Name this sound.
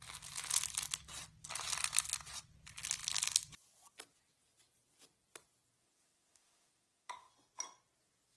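slime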